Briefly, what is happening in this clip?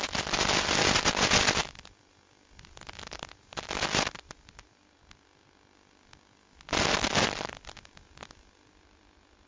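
Crackling radio static from an analogue FPV video receiver.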